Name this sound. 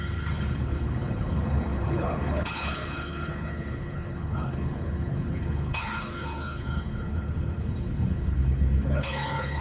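bell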